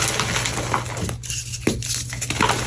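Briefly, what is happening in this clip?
Hands crushing and crumbling wedge-shaped blocks of powdery gym chalk: dense dry crunching and crackling with sharp snaps, stopping briefly several times.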